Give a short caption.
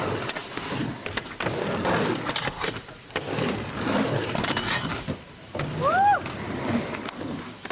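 Skateboards rolling on concrete, with the clack and knock of boards popping and landing, and voices in the background.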